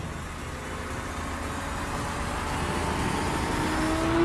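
A car approaching at speed along a road, its tyre and engine noise growing steadily louder, with the engine note becoming clear and rising in pitch near the end as it closes in.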